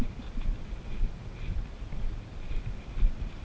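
A hiker's footsteps and trekking-pole taps on a leaf-littered dirt trail, about two steps a second, with low thuds as the body-worn camera jostles with each stride.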